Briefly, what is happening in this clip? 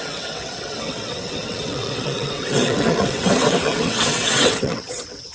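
Redcat Everest Gen7 RC crawler's 27-turn brushed motor running while its tires churn and splash through deep creek water. The sound is broken by several sudden short gaps.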